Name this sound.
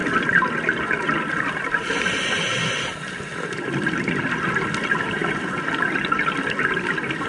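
scuba bubbles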